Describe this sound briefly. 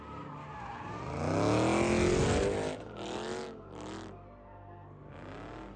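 A car spinning in donuts: the engine revs up and down repeatedly over the hiss and squeal of sliding tyres.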